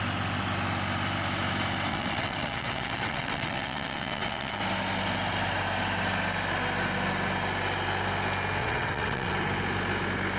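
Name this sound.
tractor engine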